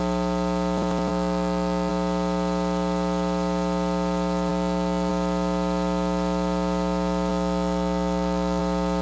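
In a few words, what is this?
electrical hum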